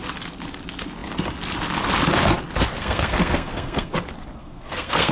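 Black raspberries tipped into the stainless steel fruit basket of a Mehu-Liisa steam juicer, a dense rain-like patter of small hits, loudest about one and a half seconds in and again near the end.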